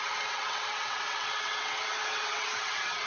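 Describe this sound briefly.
John Frieda Salon Style 1.5-inch hot air brush running steadily: an even rush of blown air with a constant motor whine.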